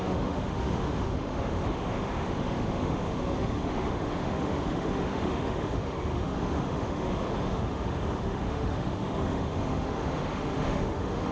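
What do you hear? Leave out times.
Keller Crono 110 scooter riding along at a steady speed: wind rushing over the onboard camera microphone, with the scooter's small engine running steadily underneath.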